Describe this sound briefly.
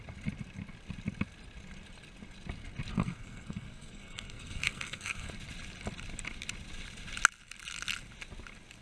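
Mountain bike rattling and jolting over a rough gravel road, a constant run of irregular knocks and clatter.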